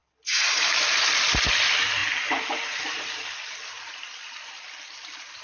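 Wet ginger and green chilli paste hitting hot mustard oil in a kadai with dried red chillies and cumin: a sudden loud sizzle that slowly dies down as the paste fries, with one dull knock about one and a half seconds in.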